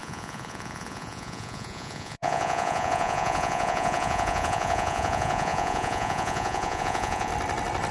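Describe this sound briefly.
Miniature single-cylinder diesel engine running with a fast, even knocking beat.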